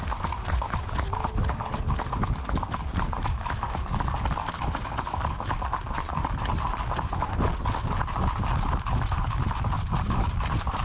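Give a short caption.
Horse hooves clip-clopping in a quick, dense, unbroken run of hoofbeats as horses are ridden along.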